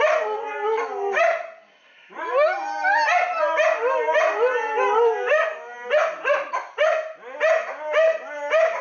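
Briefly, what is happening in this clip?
Several Siberian huskies howling together: overlapping, wavering howls in short pulses.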